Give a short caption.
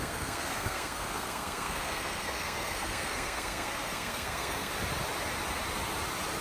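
Steady rush of water falling down the walls of the 9/11 Memorial's reflecting pool into the basin below.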